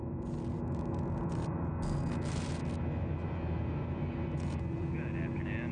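Steady airliner cabin drone at cruise, a low engine hum with several held tones, swelling in at the start. Over it come short bursts of glitchy, static-like hiss: several about half a second in, a longer one around two to three seconds, and one more just before five seconds.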